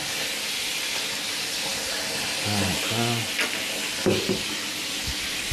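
Steady hiss of water running into a bathtub while a wet dog is lathered, with a brief low murmur about two and a half seconds in and a couple of short knocks.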